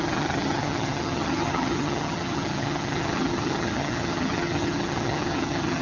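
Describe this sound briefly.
Helicopter running on the ground with its rotors turning, a steady engine and rotor drone that does not rise or fall.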